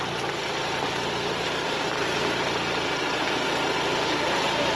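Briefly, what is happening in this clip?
Ford Bronco driving slowly along a dirt off-road trail: a steady run of engine and tyre noise with occasional sharp knocks and clunks from the rough ground.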